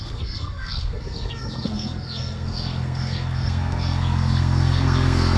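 A bird, likely a chick, chirps high and fast, about five short falling chirps a second, without a break. From about halfway a low motor hum grows louder and is the loudest sound by the end.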